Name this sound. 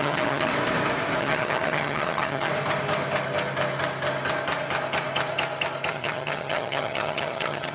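cutting machine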